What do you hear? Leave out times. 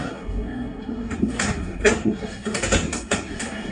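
Free-standing steel dip bars creaking and clicking under a man's weight as he does dips, in irregular knocks and creaks.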